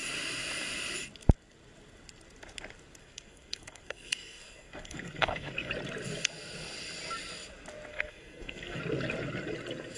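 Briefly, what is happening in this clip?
A scuba diver's regulator breathing underwater.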